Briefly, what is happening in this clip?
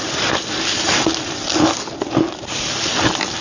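Crunchy bites into mouthfuls of crushed, powdery ice: crisp crunches in quick succession over a steady low hum.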